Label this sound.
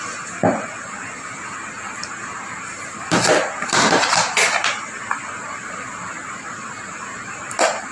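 spoon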